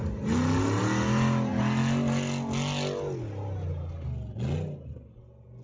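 Off-road buggy's engine revving hard in one long burst as its mud tyres spin in dry dirt, the revs dropping after about three seconds. A short blip follows near the end as the engine fades.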